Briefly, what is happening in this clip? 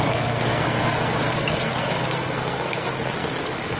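Heavy rain pouring down steadily on an asphalt-shingle roof and leafy bushes, a dense even hiss.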